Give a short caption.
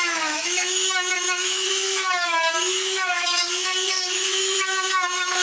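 Dremel rotary tool with a sanding drum grinding a fiberglass cowl: a steady high motor whine that dips in pitch again and again as the drum is pressed into the cut edge.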